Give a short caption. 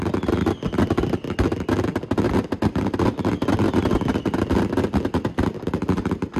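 Fireworks display: aerial shells and crackling effects going off in a dense, continuous barrage of bangs and crackles.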